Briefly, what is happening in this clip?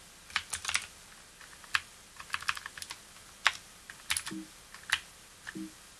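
Typing on a Leopold FC750R keyboard with clicky Cherry MX Blue switches whose springs have been lubricated.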